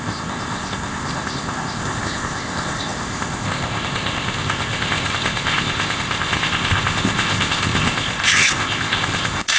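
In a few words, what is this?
outdoor ambience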